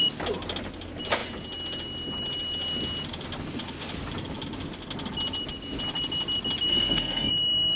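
Mercedes Sprinter van driving slowly through floodwater on a rocky track in heavy rain, heard from inside the cab: a steady low rumble of engine, tyres and water. A thin high steady whine comes and goes over it, and there is one sharp knock about a second in.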